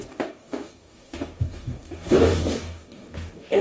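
Cardboard trading-card box being handled and moved off the table: a few soft knocks and scrapes in the first second, with a low, indistinct voice a little past the middle.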